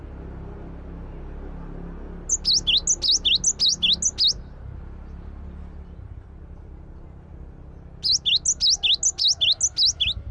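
A cinereous tit (gelatik batu) singing: two bouts of about two seconds each of quick repeated high notes that sweep downward, about five a second, a few seconds apart.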